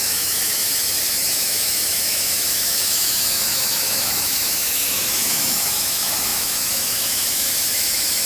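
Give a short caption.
Carpet-cleaning extraction wand working across carpet, its spray and vacuum suction making a steady rushing hiss without a break.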